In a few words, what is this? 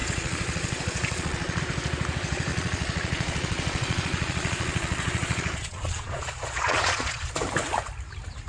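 water splashing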